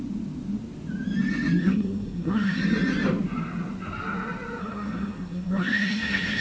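A horse whinnying, about five calls in a row, each a high held cry of half a second to a second, over a steady low rumble.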